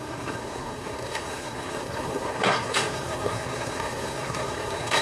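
Shrimp-cream sauce simmering and sizzling in a saucepan, a steady hiss. Three sharp clacks of kitchenware against the pan cut through it: two close together about two and a half seconds in, and one near the end.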